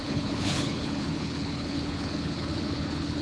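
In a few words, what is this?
car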